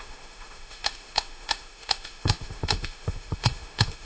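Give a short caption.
Paintball markers firing in the woods.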